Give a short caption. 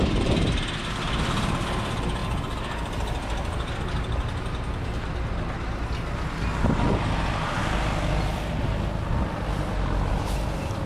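Farm tractor engine running steadily while working across a hay field.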